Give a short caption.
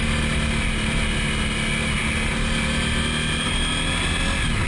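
Suzuki V-Strom's V-twin engine running at low road speed.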